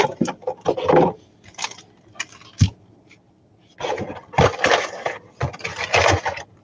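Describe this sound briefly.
Hands opening a cardboard hanger box of baseball cards and sliding the card stack out: irregular scraping and rustling with small clicks, in short bursts with brief pauses between.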